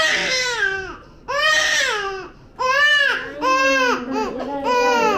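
A three-month-old baby crying hard in pain from vaccination shots: a series of loud, high wails with short gasping breaths between them.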